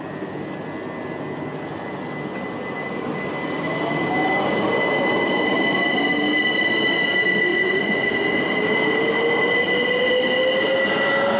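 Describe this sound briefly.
A red electric multiple-unit passenger train runs past the platform.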